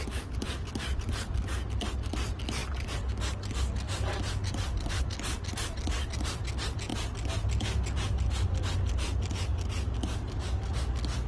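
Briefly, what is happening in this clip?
Hand spray bottle being squeezed over and over, misting cleaner onto the engine bay.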